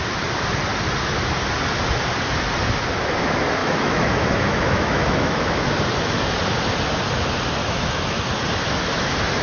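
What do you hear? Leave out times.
Mountain torrent tumbling down a steep rocky cascade close by: a steady rush of white water.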